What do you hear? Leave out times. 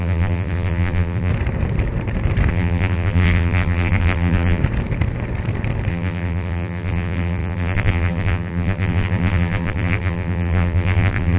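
Wind rushing over the microphone of a camera mounted on a racing bike's handlebars, with steady tyre and road noise and scattered crackles.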